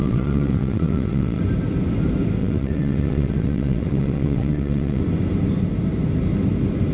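Steady low roar inside the cabin of a Boeing 737-800 in flight, the noise of its CFM56-7B engines and airflow past the fuselage. A few sharp clicks come near the end.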